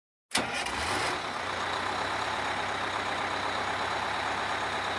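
A vehicle engine running steadily: a low rumble with hiss that starts abruptly about half a second in.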